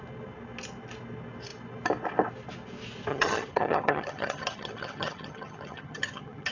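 A metal spoon stirs and scrapes a gritty coffee-and-sugar scrub in a small glass bowl, clinking against the glass over and over. It gets louder and busier around one and a half seconds in and again around three to three and a half seconds in.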